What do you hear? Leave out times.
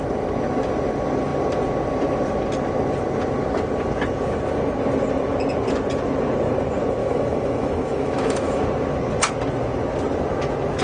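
Cab sound of a DSB class MY diesel-electric locomotive under way, its GM-EMD two-stroke V16 diesel engine droning steadily, with a few sharp clicks at intervals.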